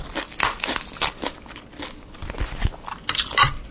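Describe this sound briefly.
Close-up chewing and crunching of food in a person's mouth, with irregular sharp crunchy bites.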